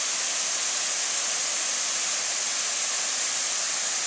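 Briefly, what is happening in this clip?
Waterfall spilling over stone ledges into a pool, heard close up as a loud, steady rush of water.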